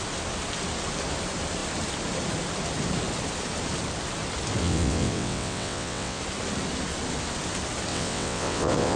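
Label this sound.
thunderstorm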